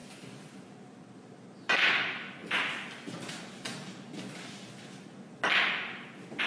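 Snooker shots: two pairs of sharp clacks from the cue and the snooker balls, each pair less than a second apart and the first of each pair the louder, with a few faint ball clicks between.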